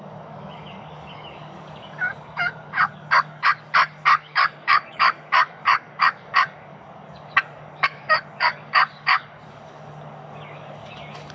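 Turkey yelping: a run of about fourteen evenly spaced yelps, about three a second, then after a short pause six more. A few faint small-bird chirps sound behind it.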